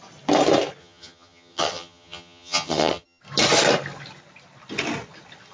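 A perforated steel skimmer scraping and knocking against an iron kadai and a steel plate as deep-fried punugulu are scooped out of the oil and tipped onto the plate: about five short, noisy scrapes roughly a second apart.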